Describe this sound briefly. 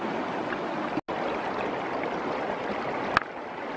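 Shallow rocky stream running steadily, with a few brief sharp clicks scattered through it.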